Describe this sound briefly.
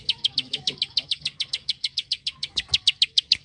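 Prinia (prenjak klik) giving its rapid-fire clicking call.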